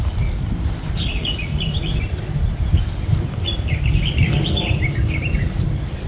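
Small songbirds twittering in two quick runs of high chirps a couple of seconds apart, over a steady low rumble.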